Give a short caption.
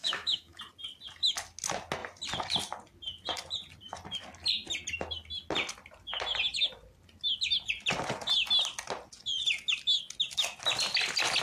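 Young chicks peeping continuously in short, high, rapid calls while pecking at food in a dish.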